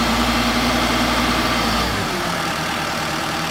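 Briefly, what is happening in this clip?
Hino Dutro's 4.0-litre N04C turbo diesel running to drive the Tadano ZR264 truck crane's hydraulics as the boom is retracted and raised.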